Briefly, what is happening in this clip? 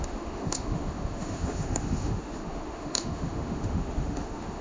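Close-miked eating of biryani with curd: chewing.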